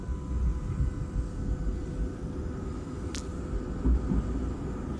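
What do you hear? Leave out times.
Oslo tram running on rails, heard from inside the car: a steady low rumble of wheels on track with a faint steady whine, broken now and then by short knocks and clicks.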